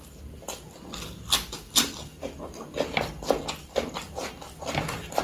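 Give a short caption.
Close-miked wet chewing and lip-smacking of a person eating rice and curry by hand, with squishing as his fingers mix the rice into the gravy: a steady, irregular run of soft clicks and squelches.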